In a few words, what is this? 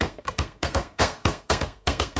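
percussion beat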